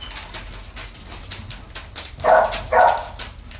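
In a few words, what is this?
dog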